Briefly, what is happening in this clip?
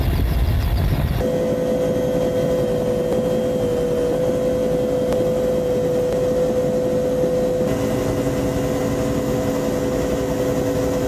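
Steady engine drone of an aircraft in flight, heard from on board.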